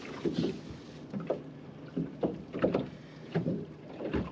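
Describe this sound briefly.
Small fibreglass fishing boat rocking on the water, with irregular knocks, clicks and rustles as fishing tackle and a soft-plastic lure are handled on the deck beside an open tackle box.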